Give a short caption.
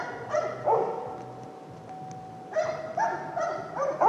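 Duramax diesel's variable-geometry turbo vane actuator whining in short repeated pitched bursts, in three groups, as it cycles the vanes.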